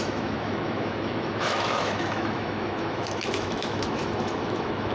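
Dry Marie biscuits being snapped and crumbled by hand: a short crunchy rustle just under two seconds in, then a quick run of small sharp cracks a little past halfway, over a steady faint hiss.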